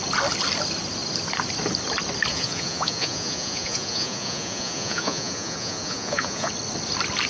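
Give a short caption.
Kayak paddling: irregular small splashes, drips and light knocks of the paddle in calm water, over a steady high-pitched insect chorus.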